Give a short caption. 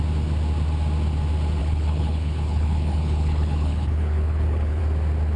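Cabin drone of a single-engine light aircraft's engine and propeller in steady flight: a deep constant hum with a hiss above it, the hiss changing a little in tone a few times.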